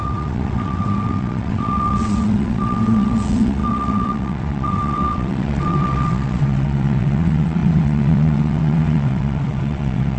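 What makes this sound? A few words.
backup alarm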